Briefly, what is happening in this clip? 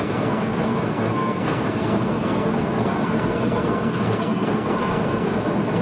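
Climax No. 6 geared steam locomotive running steadily with its train, a loud continuous clatter of the running locomotive and wheels on the track.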